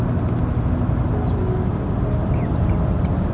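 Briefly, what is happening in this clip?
Wetland birds calling together: many short, thin chirps and down-slurred whistles from small birds, mixed with short low calls, over a steady low rumble.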